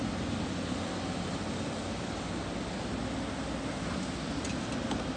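SANY crawler excavator's diesel engine running steadily under load as the machine lifts and swings a bucket of sand.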